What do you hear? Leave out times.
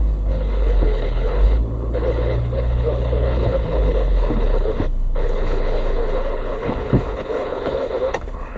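Car cabin interior as the car is driven slowly and pulls into a parking space: engine and road rumble, with the engine pitch rising and falling.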